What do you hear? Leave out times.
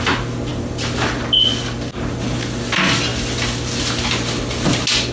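Scattered knocks and clinks of household objects being picked up and moved.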